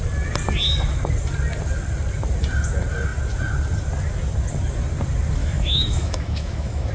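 A bird calls twice, about five seconds apart, over a steady low rumble.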